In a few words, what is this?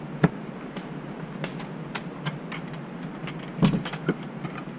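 clicks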